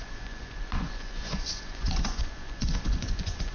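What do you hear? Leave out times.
Typing on a laptop keyboard: irregular, separate key clicks as a terminal command is entered.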